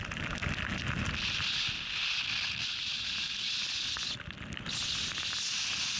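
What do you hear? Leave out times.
Continuous rushing hiss and crackle of riding fast through deep powder snow, with wind buffeting the microphone.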